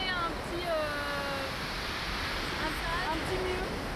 Rottingdean, The City of Brighton and Hove, Royaume-Uni - BINAURAL Sea on the Undercliff Walk
BINAURAL RECORDING (have to listen with headphones!!)
Cycling and skating along the sea, beside cliffs!
Brighton, The City of Brighton and Hove, UK, 9 August 2013, 16:33